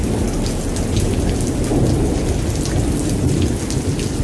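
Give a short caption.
Thunderstorm.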